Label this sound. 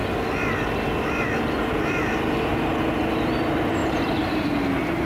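diesel locomotive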